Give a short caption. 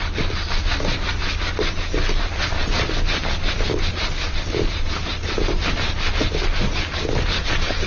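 Wire scalp massager's thin metal prongs rubbed and drawn through a mannequin's wig hair close to the microphone.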